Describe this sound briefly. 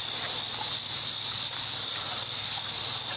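Outdoor insect chorus.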